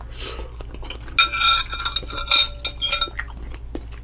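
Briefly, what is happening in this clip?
Close-up chewing of noodles.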